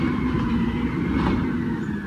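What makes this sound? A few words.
garbage truck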